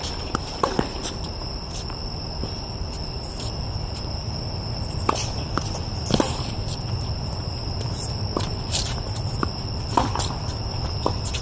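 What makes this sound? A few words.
tennis ball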